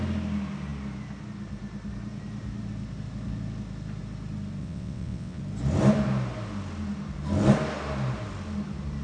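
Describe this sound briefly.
BMW S52 straight-six engine in an E30 firing up and settling into a steady idle, now that the fitted remote fuel pressure regulator gives it fuel pressure.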